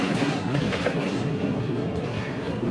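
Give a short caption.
Diesel switcher locomotive running steadily with an even engine hum.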